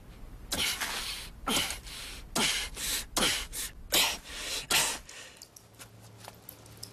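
A man panting hard: six sharp, voiced breaths about one every 0.8 seconds, each dropping in pitch, fading out about five seconds in.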